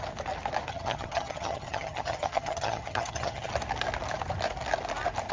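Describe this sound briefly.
Hooves of several horses clip-clopping, a dense, quick patter of overlapping clicks.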